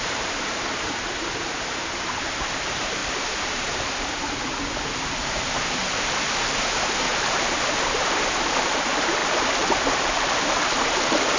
Content warning
A recording of a hidden waterfall amidst forests and rocks in the Scottish Borders, Scotland. On the recording you can hear a waterfall, the sound of splashing water. The recording made on the Zoom h5 handy recorder, the headphones used are Superlux, SanDisk 32 GB card. Regards. Bart.